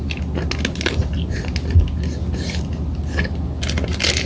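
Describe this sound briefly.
Plastic fruit snack wrapper crinkling and tearing in the hands, in two bouts of dense crackling, over a steady low hum.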